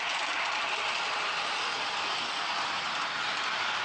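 Garden-scale model train rolling along its track: a steady rolling noise of the wheels on the rails, with a few faint clicks in the first second.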